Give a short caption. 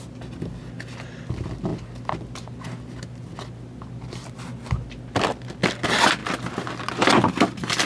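Foil wrappers of Mosaic football card packs being crinkled and torn, with cards being handled, in irregular bursts.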